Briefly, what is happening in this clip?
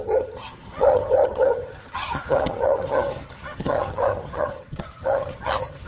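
A dog barking in quick runs of three to five barks, one run after another.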